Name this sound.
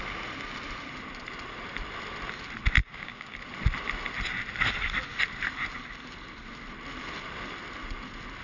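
skis on snow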